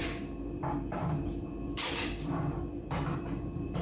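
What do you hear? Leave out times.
Scattered knocks and scrapes of a utensil against a tin can and a dish as canned sardines are picked over to remove the large bones.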